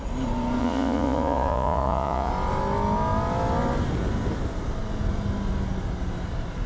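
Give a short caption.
Kawasaki Ninja ZX-10R inline-four engine under hard acceleration.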